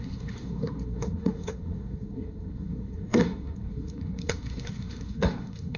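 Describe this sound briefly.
Ice tool picks and crampon front points striking thin ice: a string of about seven sharp chops.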